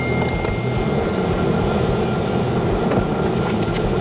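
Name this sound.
hand tools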